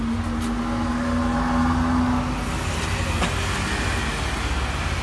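Steady low rumble of a motor vehicle engine running, with a steady hum over it that stops about two seconds in.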